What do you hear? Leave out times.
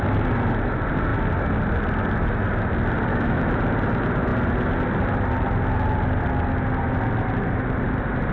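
Motorcycle and scooter engines in dense city traffic under a steady rush of road noise.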